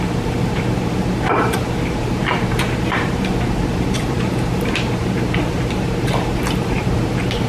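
Scattered sharp clicks of cooked mussel shells and a metal fork knocking against each other and the glass dish as mussels are picked out, the loudest about a second in, over a faint steady hum.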